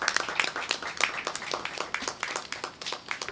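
A small group of people applauding, hand claps in a dense irregular patter that thins out and stops near the end.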